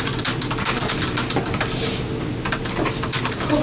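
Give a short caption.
Typing on a laptop keyboard.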